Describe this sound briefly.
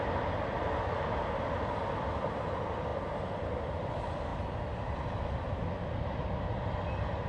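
Freightliner container train rolling over a railway bridge.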